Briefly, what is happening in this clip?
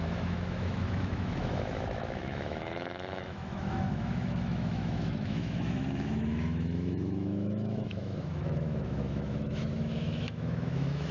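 A string of modified cars accelerating hard past one after another. Their engine notes climb and drop again and again as they rev up and change gear.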